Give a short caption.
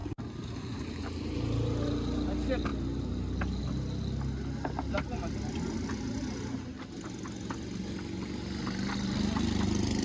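Road traffic.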